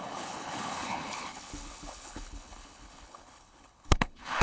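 Three C-Böller firecrackers, their fuses hissing and spitting sparks for about four seconds, then going off with sharp bangs near the end: two almost together and a third half a second later.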